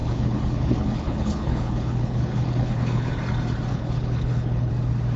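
Engine idling with a steady low hum.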